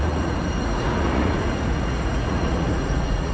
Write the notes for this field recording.
Cockerill-Sambre, Ougrée, blast furnace, pelleting plant, diesel locomotive. Zoom H2 and OKM ear mics.